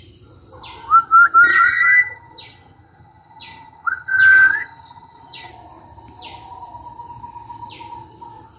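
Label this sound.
parrot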